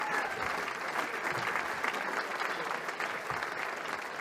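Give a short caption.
Audience applauding.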